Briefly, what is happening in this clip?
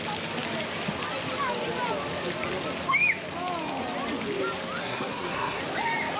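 Steady splashing and running water from a splash ride's pool and water jets, with many distant voices of riders and onlookers calling out.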